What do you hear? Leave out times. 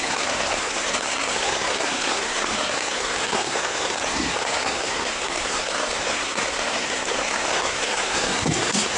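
Steady rain falling on the open water of a reservoir, an even hiss of countless drops.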